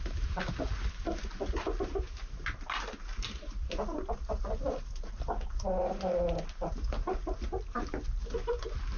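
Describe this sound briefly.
A flock of domestic hens and roosters clucking softly among themselves as they feed, with a few longer drawn-out calls and scattered sharp ticks of pecking.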